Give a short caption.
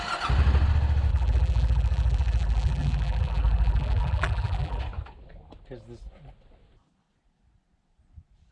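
A 2014 Honda Pioneer 700's single-cylinder engine is started.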